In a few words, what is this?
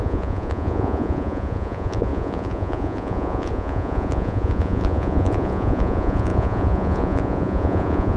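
engine rumble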